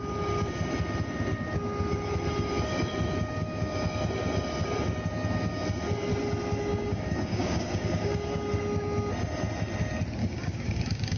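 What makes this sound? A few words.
level crossing alarm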